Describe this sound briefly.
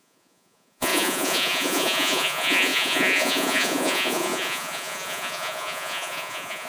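Toilet flushing.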